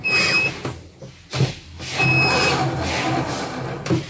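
Portable CNY embroidery machine beeping twice with its embroidery unit's motors whirring, as the hoop carriage moves under power, with a couple of sharp clicks. The carriage keeps running off to one side, the machine's fault.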